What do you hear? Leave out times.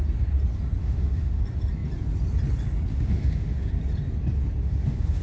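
Norfolk Southern manifest freight train rolling by, a steady low rumble.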